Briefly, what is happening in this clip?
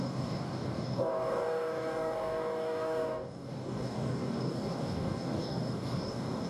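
BNSF diesel locomotives and a double-stack intermodal freight train rolling past with a steady heavy rumble.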